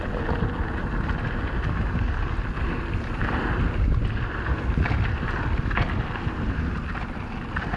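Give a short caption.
Electric mountain bike descending a dirt and gravel trail at speed: a steady rush of wind on the microphone, tyres crunching over the dirt, and frequent small rattles and knocks from the bike as it rolls over bumps.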